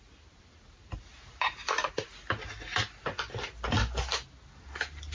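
A scattered series of light clicks and taps as small painting supplies are handled on a craft table, starting about a second in.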